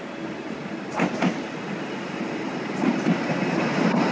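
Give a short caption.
SNCB AM08 (Siemens Desiro ML) electric multiple unit rolling slowly past, its wheels clacking sharply over rail joints and points, often in pairs. It starts faint with a couple of isolated clicks and gets louder as the train comes close.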